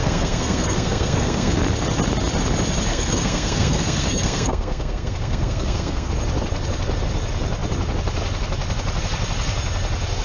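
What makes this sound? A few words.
helicopter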